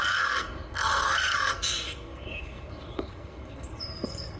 Soundscapes > Nature
Recorded on iPhone16